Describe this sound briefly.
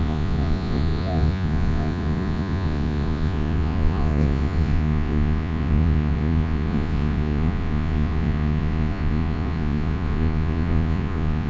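Tobu commuter electric train running out of a station, heard from behind the driver's cab: a steady, loud low rumble of wheels on rail and running gear, with faint clicks now and then.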